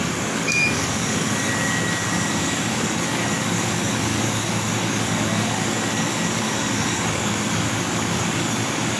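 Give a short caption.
CNC laser cutting machine running steadily as it cuts a sheet: a constant hum and rush of air from its fan and air assist.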